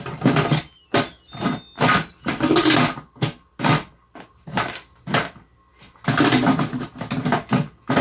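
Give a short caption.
Irregular handling noises as food is worked into an Instant Pot's steel inner pot.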